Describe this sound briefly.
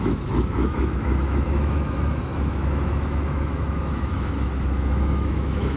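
Heavy diesel dump truck running, a continuous low engine drone with louder stretches.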